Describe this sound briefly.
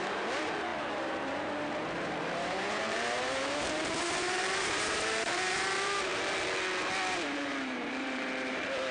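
Racing sportbikes launching from a race start, the nearest a BMW S1000RR inline-four.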